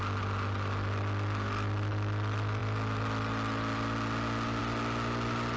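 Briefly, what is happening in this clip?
Honda Cub 90's small single-cylinder four-stroke engine running hard, heard from on board the bike.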